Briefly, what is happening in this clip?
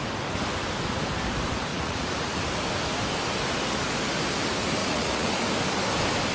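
Heavy surf on a rough sea, waves breaking and washing up the sand in a steady, even rush of noise. The sea is swollen by a low-pressure system.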